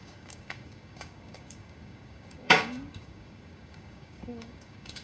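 Scissors cutting open a foil trading-card booster pack: a few light clicks of the blades, then one sharp snip through the wrapper a little under two and a half seconds in.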